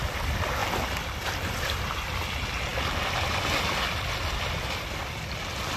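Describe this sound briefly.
Spring meltwater rushing steadily through a breach in a dam, with a low rumble underneath.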